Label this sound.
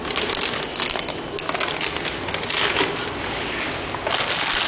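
plastic bag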